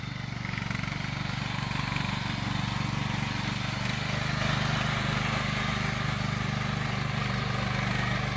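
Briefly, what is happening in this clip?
Husqvarna CTH 170 garden tractor's engine running steadily as the tractor drives through snow.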